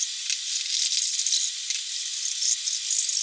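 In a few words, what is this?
hand scraper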